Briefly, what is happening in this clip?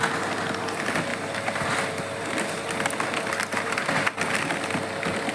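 Steady machine hum with a constant droning tone, broken by irregular clicks and short rustles.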